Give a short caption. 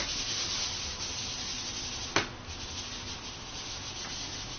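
Hand rubbing charcoal into Bristol paper: a faint, dry swishing of skin on paper in quick repeated strokes.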